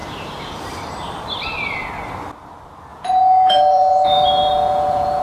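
Doorbell chime ringing a ding-dong: a higher note, then a lower one half a second later, both ringing on and slowly fading.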